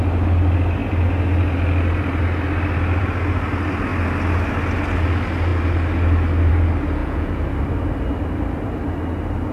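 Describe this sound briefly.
Steady low hum and rumble of an Airbus A319 airliner being pushed back by a tow tug.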